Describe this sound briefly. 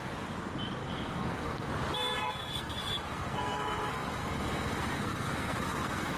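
Steady road traffic noise with several vehicle horn toots.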